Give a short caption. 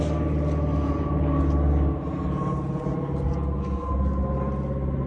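A steady low drone with a slowly falling tone fades out.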